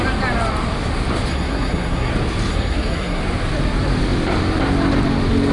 平鎮黃昏市場, Pingzhen Dist. - Traditional market
Traditional market, Traffic sound
Pingzhen District, Taoyuan City, Taiwan, 4 August 2017, 16:31